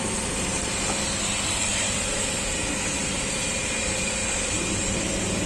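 Rubber belt conveyor running steadily: an even mechanical hum under a broad hiss, with a slight swell near the end.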